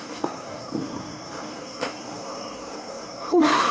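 Steady high-pitched chirring of crickets in the background, with a few faint clicks. A short, loud burst of sound comes about three and a half seconds in.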